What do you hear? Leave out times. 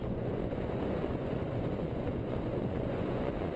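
Steady, loud wind buffeting on the microphone of a camera mounted on a hang glider's wing in flight, with no engine or voices.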